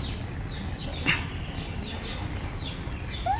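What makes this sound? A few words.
cat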